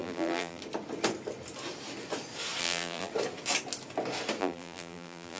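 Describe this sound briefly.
Scissors snipping and scraping through a small cardboard box.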